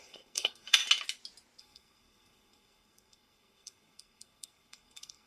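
Glass black-pepper grinder being handled and twisted: a cluster of sharp clicks and clinks about a second in, then a few faint scattered grinding clicks in the last two seconds.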